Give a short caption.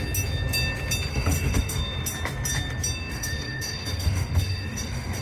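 Narrow-gauge zoo train's passenger cars rumbling and clattering along the track, heard from aboard.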